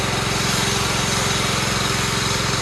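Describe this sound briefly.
Pressure washer's small engine running steadily under load, with the hiss of the water jet spraying vinyl siding.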